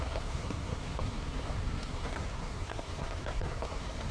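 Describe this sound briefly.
Rain falling steadily, with single raindrops striking close by as irregular sharp ticks over a constant hiss.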